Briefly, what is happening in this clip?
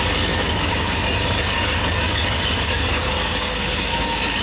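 CSX diesel locomotive 4419 running past with a freight work train, its air horn sounding a chord.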